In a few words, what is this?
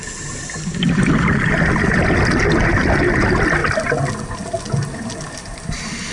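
scuba bubbles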